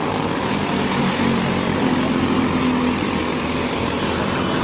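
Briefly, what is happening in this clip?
Several small microstock race cars racing on a short asphalt oval, their engines running hard together and swelling and fading as the pack laps.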